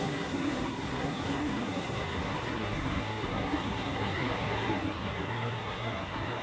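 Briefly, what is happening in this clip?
Northern electric multiple unit passing close on the electrified line: wheels rumbling on the rails with a steady motor whine, slowly fading as it runs away.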